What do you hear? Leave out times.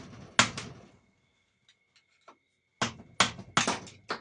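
Hammer blows knocking the rear seal out of a 4L60E automatic transmission's aluminum housing, struck on the seal's metal case.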